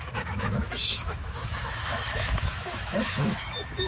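A dog panting while it plays, with a few faint short vocal sounds about three seconds in.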